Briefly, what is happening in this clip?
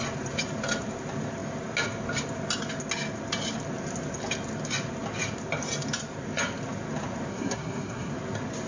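Minced garlic sizzling in hot oil in a steel wok while a metal spatula stirs it, scraping and clicking sharply against the pan at irregular moments.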